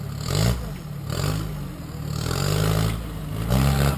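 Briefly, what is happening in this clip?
Off-road 4x4's engine revving hard in repeated surges, its pitch climbing and dropping as it claws up a steep rocky slope, with some clatter and scraping from the wheels on rock and dirt.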